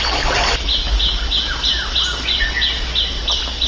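Running water of a small forest stream for the first moment. After a cut comes quieter forest ambience with a high, regular chirping about three times a second and a few faint bird calls.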